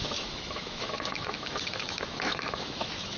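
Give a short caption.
Leaves and twigs rustling and scraping as horses and riders push through dense brush.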